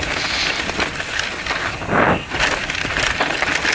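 Electric mountain bike riding down a snowy trail: a continuous rush of tyres on snow and wind on the microphone, broken by clicks and knocks from the bike over roots and stones, with a louder rush about two seconds in.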